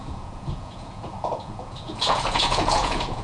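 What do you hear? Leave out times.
Two boxer dogs playing and scuffling on a carpeted floor: scattered knocks and scrapes.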